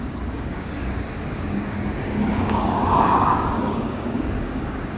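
City street traffic noise with a steady low hum, swelling louder for about a second and a half around the middle.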